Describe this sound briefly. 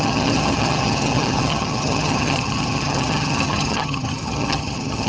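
Small engine of a SnowDog tracked snow machine running as it travels over snow, mixed with a steady rattling clatter.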